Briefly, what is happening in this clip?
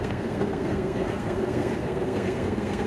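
Airport moving walkway running.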